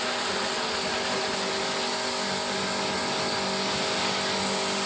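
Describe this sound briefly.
Pressure washer running steadily.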